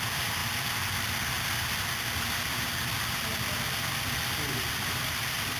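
HO scale model freight trains rolling past on the layout's track: a steady rolling noise of wheels on rail and motors running, with a low rumble.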